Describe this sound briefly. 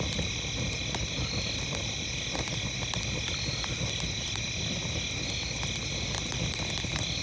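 Wood campfire crackling, with sharp irregular pops and snaps, over a steady high-pitched chorus of night insects trilling.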